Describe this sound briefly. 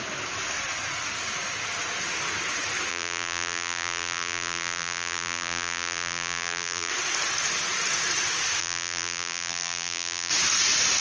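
N-gauge model train running round a curved model viaduct track.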